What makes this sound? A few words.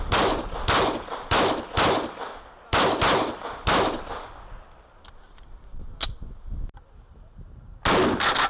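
shotgun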